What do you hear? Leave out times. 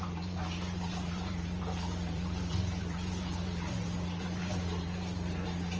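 Tap water running into a steel pot as raw chicken breast pieces are rinsed and rubbed by hand, with splashing and scattered sharp clicks. A steady low hum runs underneath.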